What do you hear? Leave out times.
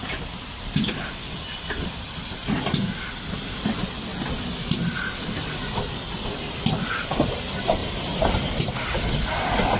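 GWR small prairie steam tank engine No. 5542 moving slowly under steam.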